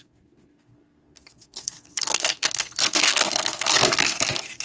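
Foil wrapper of a Topps Holiday baseball card pack being torn open and crinkled. It starts about two seconds in, is loudest near four seconds, and dies down near the end.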